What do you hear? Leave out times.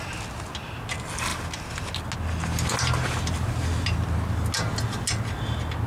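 Light metallic clicks and clinks of a wrench and clamp hardware as the clamp on a new exhaust resonator pipe is fitted and its nuts worked up under a car.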